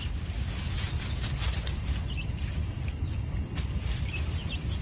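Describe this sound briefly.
Chickens clucking softly now and then as they forage, with light scratching and rustling in dry bamboo leaf litter.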